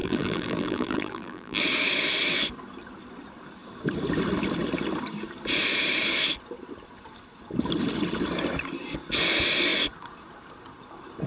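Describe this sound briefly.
Scuba diver breathing underwater through a demand regulator.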